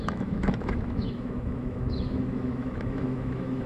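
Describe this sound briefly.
Bicycle tyres humming on asphalt while riding.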